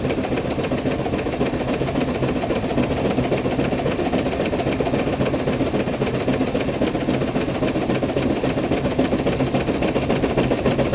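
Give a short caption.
Case 110 hp steam traction engine running on a belt brake, its exhaust beating steadily from the stack.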